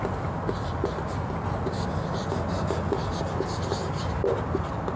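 Marker pen writing a word on a whiteboard: faint, scattered scratching strokes, with one sharper tap nearly four and a half seconds in.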